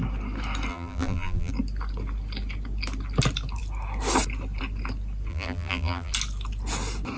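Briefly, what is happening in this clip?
Close-up eating sounds from a person eating from a ceramic rice bowl with chopsticks: chewing with short clicks and brief bursts scattered throughout.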